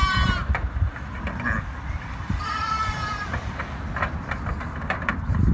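Lambs bleating: two short high-pitched bleats, one at the start and one about three seconds in, over a low rumbling noise with a few light knocks.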